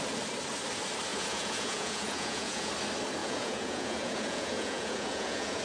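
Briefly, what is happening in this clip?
Freight cars of a mixed merchandise train rolling past: a steady loud noise of steel wheels on rail.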